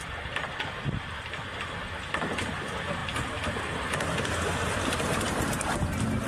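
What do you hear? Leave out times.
Narrow-gauge steam train approaching and running past close by, its wheels clicking on the track, growing steadily louder as the locomotive and carriages go by.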